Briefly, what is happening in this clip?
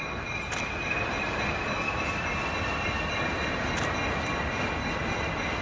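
Diesel locomotive approaching slowly on rails, running with a steady rumble and a thin high whine.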